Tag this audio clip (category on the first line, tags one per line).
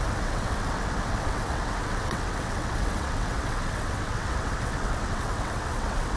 Soundscapes > Nature
soundscape
natural-soundscape